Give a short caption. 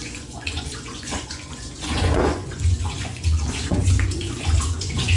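Kitchen tap running into a stainless steel sink while raw chicken pieces are rinsed by hand under the stream.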